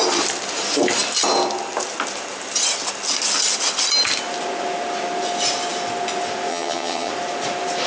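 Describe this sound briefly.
Knife cutting apart a rack of wild boar ribs on a wooden cutting board: scattered knocks and clicks of the blade against bone and board, with clinks of metal kitchenware.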